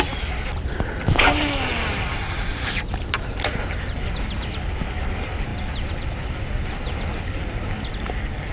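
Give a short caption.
Bass fishing from the bank with a baitcasting rod and a topwater frog lure: a quiet outdoor background broken by a few sharp clicks and soft swishes while the lure is worked.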